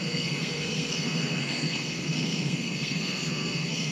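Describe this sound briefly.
Night insect chorus of crickets: a steady, high-pitched chirring.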